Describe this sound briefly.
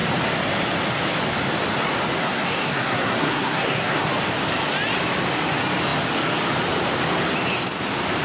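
Road traffic.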